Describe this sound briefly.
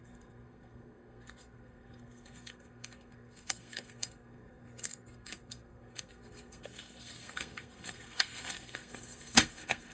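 US paper dollar bills being handled and sorted by hand.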